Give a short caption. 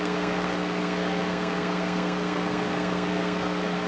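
Steady electrical mains hum: a low, even buzz of several fixed tones, unchanging throughout, with nothing else heard.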